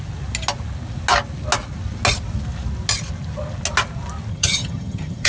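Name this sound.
stirring wok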